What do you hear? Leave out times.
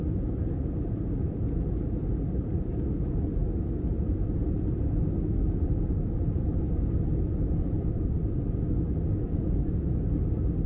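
Steady low rumble of a jet airliner's engines and rushing airflow, heard inside the cabin by the over-wing window in flight.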